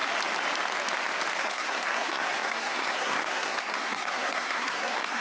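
Large concert audience applauding steadily, many hands clapping at once.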